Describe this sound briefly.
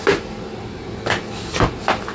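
Sharp clicks and taps from a Swiffer sweeper being moved over a laminate floor, about six, irregularly spaced.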